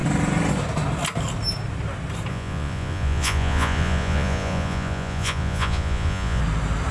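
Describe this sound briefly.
A hydraulic shop press forcing the gears onto an AMR 500 supercharger's shafts.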